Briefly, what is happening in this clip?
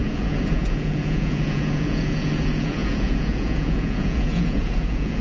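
Steady engine drone and road rumble heard from inside the cabin of a 1986 Honda Civic Wonder driving at steady speed.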